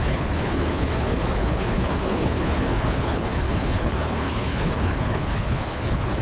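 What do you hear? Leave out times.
Go-kart engine running at racing speed, with the rush of wind on the helmet camera's microphone.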